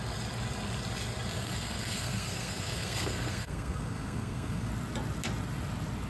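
Diced marinated beef frying in a pan, sizzling steadily in its juices as a spoon stirs it. One sharp click a little past halfway.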